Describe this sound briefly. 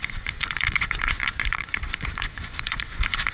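Mountain bike clattering down a rocky forest trail: a constant rattle of the bike with frequent sharp knocks from the tyres hitting rocks, over a low rumble.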